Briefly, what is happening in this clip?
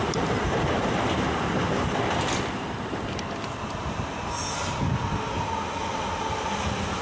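HCMT electric multiple unit pulling away from a station platform.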